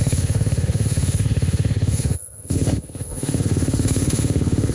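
Small portable generator engine running steadily with a fast, even firing pulse. Its sound dips away briefly twice around the middle.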